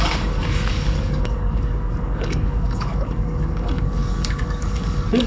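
Steady low rumble of wind and water around a small fishing boat, with a faint steady hum and a few light clicks.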